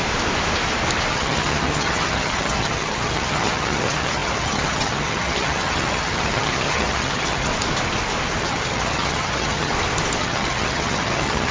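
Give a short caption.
Steady, even hiss with faint scattered ticks.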